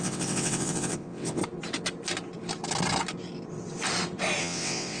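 Loose plastic model-kit sprue pieces clicking and rattling as they are sorted through by hand: a quick run of clicks for about the first second, then scattered clicks and rustling.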